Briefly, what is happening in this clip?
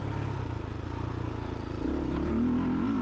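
Single-cylinder four-stroke engine of a Honda 400EX quad bored out to 416 cc, revving hard through a timed lap. Its pitch climbs and drops again and again as the rider accelerates, shifts and backs off for corners.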